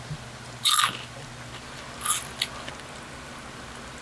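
Close-miked eating sounds: a loud, short crunchy bite about a second in, a softer one about a second later and a small click just after. Under them runs the faint, steady low hum of an electric fan.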